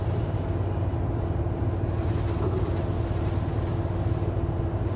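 Ofunato Line BRT bus engine running steadily: an even, low hum that holds one pitch throughout.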